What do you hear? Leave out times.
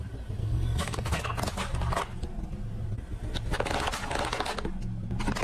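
Car tyre rolling over and crushing plastic objects.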